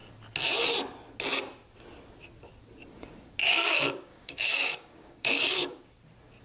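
Hand file rasping across the tip of a jeweller's burnisher in six short strokes, with a pause of about two seconds midway. The file is blunting the burnisher's very sharp point so that it won't snag on the bezel metal or the stone.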